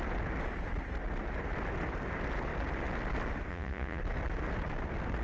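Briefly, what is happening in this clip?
Strong wind buffeting an outdoor microphone: a loud, continuous low rumble with a few brief lulls.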